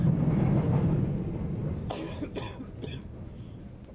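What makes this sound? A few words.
roller coaster, cough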